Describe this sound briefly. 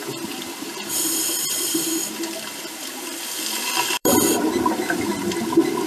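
Underwater sound of a scuba diver breathing through a regulator.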